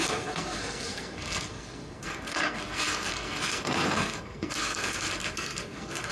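Loose plastic keycaps from a Dell KB216 keyboard clattering against each other and a wooden table as hands sweep and heap them into a pile. The sound is a run of small clicks, with the loudest burst of rattling about halfway through.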